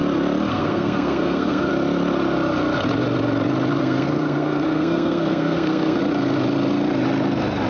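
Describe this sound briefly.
KTM 1190 Adventure R's V-twin engine running as the bike is ridden through a sand wash, its pitch rising and falling with the throttle.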